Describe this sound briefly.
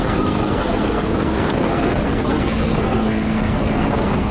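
Motorcycle engine running on the move under a steady rush of wind and road noise.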